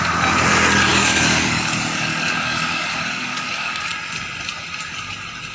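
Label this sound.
scooter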